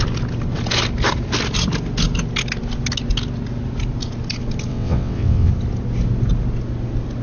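Small plastic Mega Bloks construction pieces clicking and clattering as they are handled and snapped together. There is a quick flurry of sharp clicks over the first few seconds, then fewer and more spread out.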